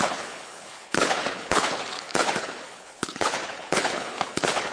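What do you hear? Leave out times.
Category 2 consumer firework pots (Lesli Royal Class Royal Redhead) firing in a chain.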